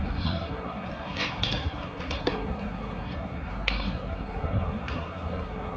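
Steel spoon clicking and scraping as thick crab gravy is served onto a banana leaf, a few scattered light taps over a low steady hum.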